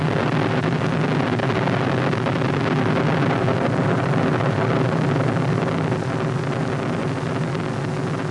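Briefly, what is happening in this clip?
Burya cruise missile's first-stage rocket boosters firing at launch. The sound starts suddenly and loudly with a harsh hiss.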